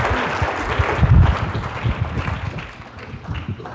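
Audience applause dying away, the clapping thinning and growing quieter over about three seconds.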